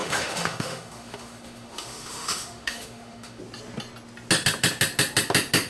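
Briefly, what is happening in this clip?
Metal utensils clinking and tapping against stainless steel bowls and food bins while bibimbap bowls are filled with toppings.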